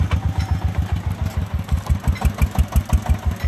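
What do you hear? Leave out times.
Single-cylinder diesel engine of a three-wheeled công nông farm truck chugging with rapid, even thumps as the truck drives over rough ground loaded with soil. The chug grows louder and softer in turns.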